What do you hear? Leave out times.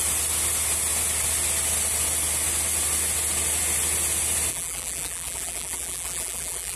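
Large band sawmill running and sawing a trembesi (rain tree) log: a steady, loud machine drone with a high hiss.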